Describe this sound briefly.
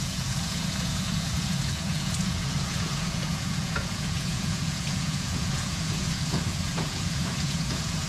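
Diced meat sizzling as it fries in a nonstick frying pan, stirred with long wooden cooking chopsticks that click and scrape against the pan now and then. A steady low hum runs underneath.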